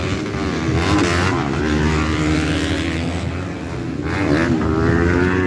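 250cc four-stroke motocross bikes racing on a dirt track, engines revving hard with the pitch rising and falling as the riders work the throttle over the jumps.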